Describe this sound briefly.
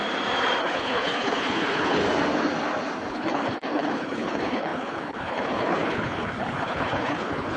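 Jet aircraft passing low overhead, its engines giving a broad rush with a high whine that drifts slightly upward.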